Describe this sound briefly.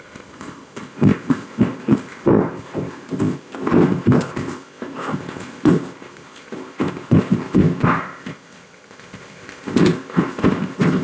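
Cardboard retail box being handled, and its printed outer sleeve slid off the inner box: irregular scraping and rubbing of cardboard.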